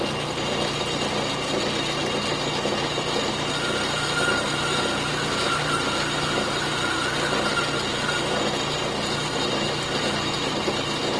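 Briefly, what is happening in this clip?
South Bend Model A metal lathe switched on and running, its four-jaw chuck spinning, with a steady mechanical drive noise. A single-point tool is turning a 60-degree point on steel drill rod, and a high whining tone from the cut comes and goes several times.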